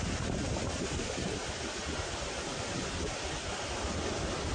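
Steady rush of river water pouring through the fast channels and white water below a hydroelectric dam, with an uneven low rumble from wind on the microphone.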